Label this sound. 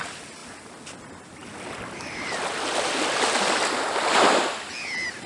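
waves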